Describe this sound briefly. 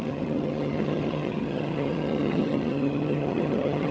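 Autorack cars of a CSX freight train rolling past a grade crossing, the wheels on the rails making a loud, steady, unbroken noise, heard from inside a car.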